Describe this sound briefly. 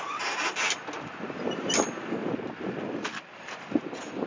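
Handling noise from a folding table with metal legs being pulled out and set up: irregular scraping, rattling and knocks.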